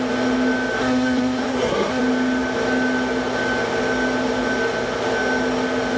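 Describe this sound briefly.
Cylinder head flow bench running steadily, its vacuum motor a steady whine over a rush of air. It is holding about 28 inches of test depression against a closed valve, with no flow through the port.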